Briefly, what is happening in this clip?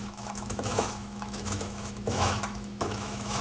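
A spoon stirring chocolate-coated Rice Chex cereal in a stainless steel bowl.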